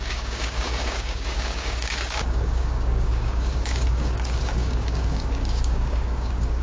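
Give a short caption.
Paper wrapping rustling and crinkling in irregular short bursts as succulent cuttings are unwrapped and handled, over a steady low hum.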